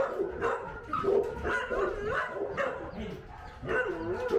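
Dog barking again and again in quick succession, mixed with some higher yips.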